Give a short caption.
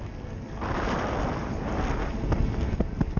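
Wind buffeting a bicycle-mounted action camera's microphone while riding, over a steady low rumble.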